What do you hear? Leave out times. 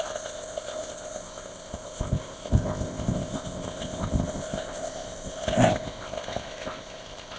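Paper banknote burning, with a soft crackling hiss.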